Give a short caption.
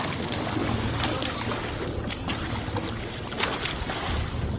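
Steady low hum of the escort boat's engine running, under wind buffeting the microphone and sea water splashing.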